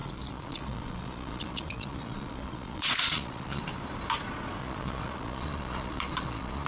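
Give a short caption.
Irregular plastic clicks and clacks of keycaps being pulled off and pressed down onto the TTC Speed Silver linear switches of an AKKO 3098S mechanical keyboard.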